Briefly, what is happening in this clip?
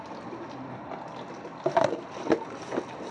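Plastic lid being pressed down onto a plastic paint bucket.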